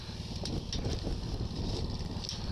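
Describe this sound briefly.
ATV engine idling steadily, with sharp metallic clicks and scrapes as a barbed-wire fence gate is worked loose by hand.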